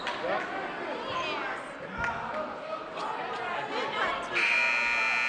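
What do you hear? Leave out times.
Crowd chatter and voices in a high school gym.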